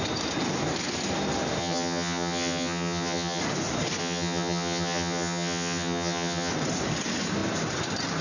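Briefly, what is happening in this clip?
Automatic corrugated carton folder-gluer and stitching line running: a loud, steady mechanical clatter of rapid, even clicks, with a faint whine over it.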